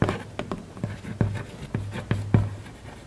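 Chalk on a chalkboard while a word is written: a quick, irregular run of light taps and short scratches as the strokes are made.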